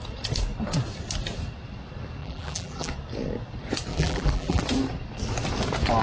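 Irregular sharp cracks and crackles of twigs and dry leaves as hikers push through dense forest undergrowth, with a quieter stretch midway.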